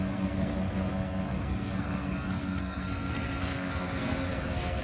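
Engine and propeller of a powered paraglider (paramotor) droning steadily overhead.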